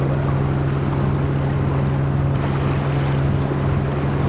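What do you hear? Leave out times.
Fishing boat's engine running steadily while under way, a constant low drone, with water rushing past the hull and wind on the microphone.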